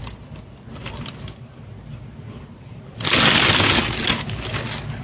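Brief rustling and crinkling starting about three seconds in and lasting about a second and a half, ending with one sharp click.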